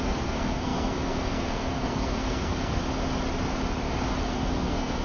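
Yamaha MT-03 660's single-cylinder engine running at a steady cruising speed, a constant hum under heavy wind rushing over the microphone from a strong headwind.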